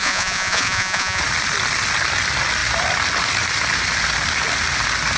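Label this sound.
fountain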